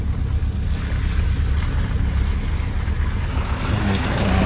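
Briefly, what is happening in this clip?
A 2022 Raptor pickup truck driving slowly over a rough dirt track, heard from inside the cabin: a steady low rumble of engine and tyres.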